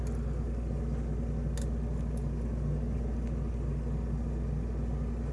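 Steady low hum of room or appliance noise, with a few faint light clicks, about three, from a metal lock pick working inside a brass pin-tumbler cylinder.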